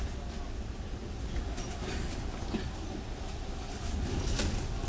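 MAN A95 double-decker bus on the move, heard from inside: a steady low rumble of engine and road, with a few rattles from the body, one louder clatter about four and a half seconds in.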